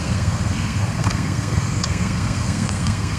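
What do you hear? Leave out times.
Outdoor background sound: a steady low rumble, with scattered short, high ticks and chirps.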